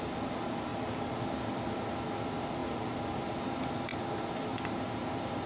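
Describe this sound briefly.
Steady low room noise.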